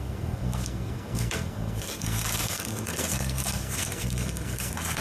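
Plastic bag crinkling as a sealed bag of plastic model-kit sprues is handled, with a couple of sharp plastic clicks in the first half and a denser crinkling from about two seconds in.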